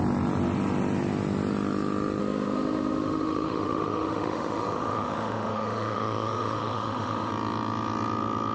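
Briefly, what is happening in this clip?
Road traffic driving past close by on a bridge.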